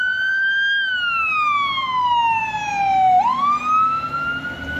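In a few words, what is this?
fire truck siren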